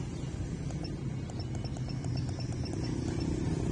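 Steady low rumble of nearby vehicle traffic. In the middle, a rapid run of light, evenly spaced ticks lasts about two seconds.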